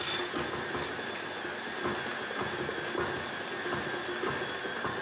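A few short, light clicks and taps of kitchen utensils as spices go into the cooking pot, over a steady faint hiss.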